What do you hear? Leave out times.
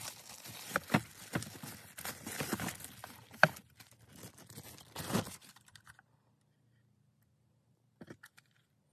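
Clear plastic packaging bags crinkling and rustling in irregular bursts as the contents of a cardboard box are unpacked and handled.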